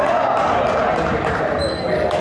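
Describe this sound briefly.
Basketball game in a gymnasium: a ball bouncing on a hardwood court and sneakers giving short high squeaks, echoing in the large hall over players' calls and spectator chatter.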